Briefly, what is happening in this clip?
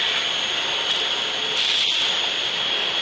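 C92K-16 kJ CNC hydraulic die forging hammer running while forging a bearing ring: a loud, steady high-pitched whine over hiss, with no distinct hammer blows standing out.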